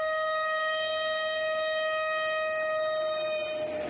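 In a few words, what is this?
train horn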